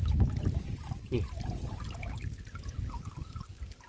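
Water trickling and dripping out of a fine-mesh hand net just lifted from shallow muddy water, with a low rumble of handling noise during the first second or so.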